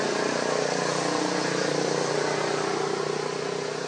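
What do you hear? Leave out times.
A motor vehicle passing by.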